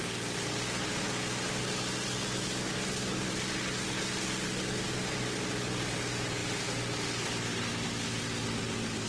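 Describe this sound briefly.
Avro Lancaster's Rolls-Royce Merlin V12 engines running on the ground, propellers turning, in a steady, even drone.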